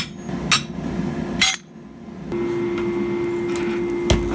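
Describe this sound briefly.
Mechanical power hammer working hot steel plate. Its motor hums steadily.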